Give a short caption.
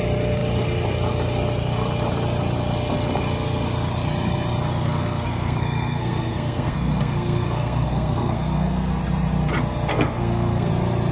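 Engine running steadily, driving the hydraulics of a tilt-bed shed-hauling trailer.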